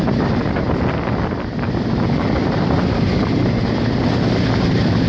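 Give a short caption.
Hurricane-force wind rushing around buildings and buffeting the microphone.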